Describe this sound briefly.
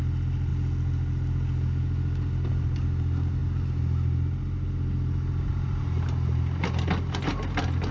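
Kubota KX040 mini excavator's diesel engine running steadily while it works a tilting grading bucket along a ditch.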